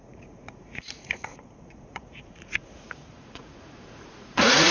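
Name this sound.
electric motor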